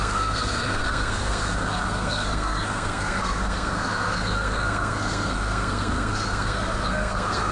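Steady background hum and hiss of room tone, with a few faint, brief high chirps.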